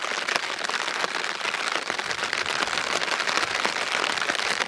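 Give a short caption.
Steady rain falling: a dense, even hiss flecked with fine crackling drop impacts.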